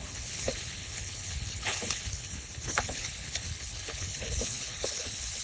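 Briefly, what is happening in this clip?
Meat sizzling on a hot stone grill bed over coals, a steady hiss, with a few sharp clicks and knocks of metal tongs against the stones and meat as the pieces are turned.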